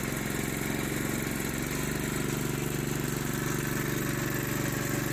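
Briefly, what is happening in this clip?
Honda FF500 tiller's single-cylinder four-stroke petrol engine running steadily at a low, even speed.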